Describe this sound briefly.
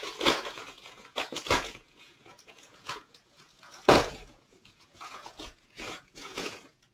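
Paper and plastic packing material crinkling and tearing as it is pulled off a shipped comic by hand, in uneven bursts.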